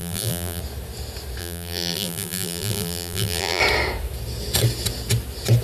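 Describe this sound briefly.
Opinel knife blade cutting lengthwise into a wooden matchstick on a cutting mat, splitting the match in two: a string of scattered sharp clicks, about half a dozen, as the blade catches and presses through the wood.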